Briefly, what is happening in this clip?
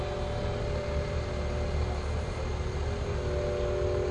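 A fire engine's diesel engine running steadily as it backs slowly into its bay.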